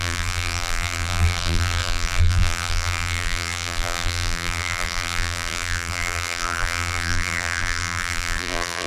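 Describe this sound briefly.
A cast with a spinning rod.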